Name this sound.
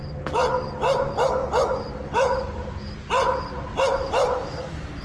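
dog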